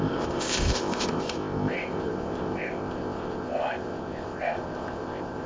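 Steady rushing outdoor noise with a few sharp clicks about half a second in, and four faint short calls by a distant voice, evenly spaced about a second apart, in the pattern of a start countdown.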